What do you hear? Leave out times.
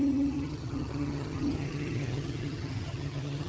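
A motor vehicle's engine running with a steady low rumble.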